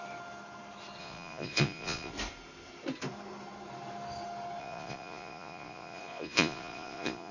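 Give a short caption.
CNY portable computerised embroidery machine driving its large hoop through a test movement.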